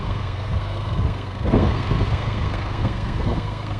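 Motorcycle engine running at low speed on a dirt track, a steady low hum with a louder surge a little under two seconds in.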